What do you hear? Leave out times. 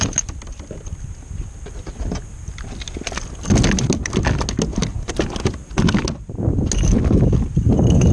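Handling noise on a plastic Hobie pedal kayak as a redfish is stowed in the centre hatch.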